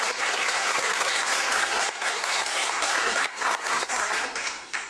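Audience applauding a speaker who has just been introduced, the clapping dying away near the end.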